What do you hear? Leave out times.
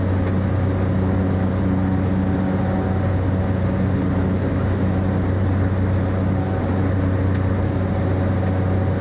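Cessna Grand Caravan's single PT6A turboprop engine and propeller heard from inside the cabin during the climb after takeoff: a loud, steady drone with a deep hum and a few steady tones above it.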